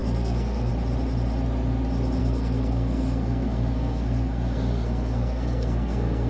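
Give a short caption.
Pencil scratching on sketchbook paper in steady strokes as a drawing is shaded, over a constant low hum.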